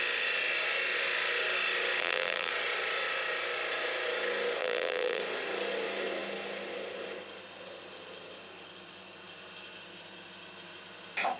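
Half-inch spindle gouge cutting the face of a spinning oak blank on a wood lathe: a steady scraping of shavings coming off. The cut fades about two-thirds of the way through, leaving the lathe running, and a single sharp knock sounds near the end.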